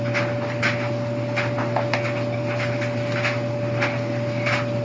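Paper sticker sheet crackling and rustling in short, irregular crackles, several a second, as stickers are picked and peeled off it by hand. Underneath is a steady low hum and a thin steady tone.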